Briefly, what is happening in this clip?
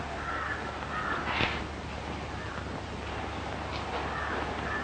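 Crows cawing repeatedly in the background.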